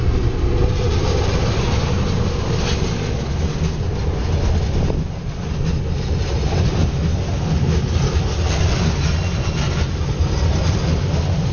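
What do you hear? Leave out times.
Diesel locomotive hauling a passenger train, its engine rumble growing louder as it approaches.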